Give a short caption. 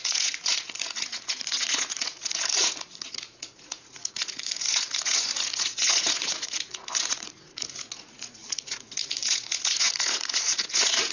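Foil wrappers of Topps baseball card packs being torn open and crinkled by hand, in a run of crisp bursts with short quieter pauses between them.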